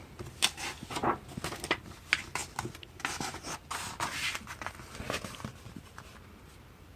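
Pages of a comic book flipped by hand: a quick run of paper rustles and crisp page flicks that stops about five and a half seconds in.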